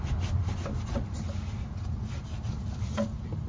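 A shop rag rubbing against the engine's thermostat-housing mating surface as it is wiped clean, with a few light clicks and a sharper tick a little before the end, over a faint low hum.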